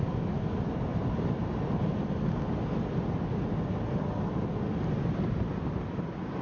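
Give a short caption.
Inside a 1991 Buick Reatta cruising at a steady road speed: an even rush of tyre, road and wind noise with the engine underneath, holding at one level throughout.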